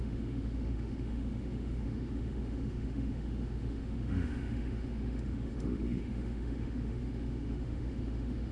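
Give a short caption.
Steady low mechanical hum throughout, with a few faint scrapes and clicks of a steel pick working the pins inside a lock cylinder.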